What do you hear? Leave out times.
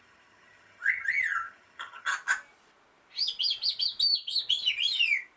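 African grey parrot whistling a string of short gliding and warbling calls.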